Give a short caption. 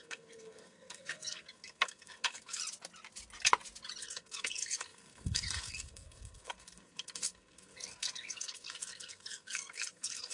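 Workshop being tidied up: irregular clatter, knocks and scraping of tools, boards and other things being moved about, with the odd short squeak.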